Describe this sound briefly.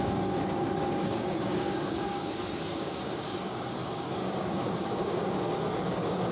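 A KAI CC206 GE diesel-electric locomotive hauling tank wagons runs in on the next track and draws alongside. Its engine drone and running noise grow steadily louder as it comes close.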